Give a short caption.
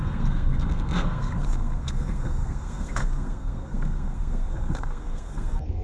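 Car interior driving noise picked up by dashcams: low engine and road rumble.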